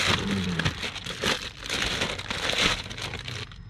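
Clear plastic bag crinkling and rustling in the hands as a cone air filter is unwrapped. It dies away about three and a half seconds in.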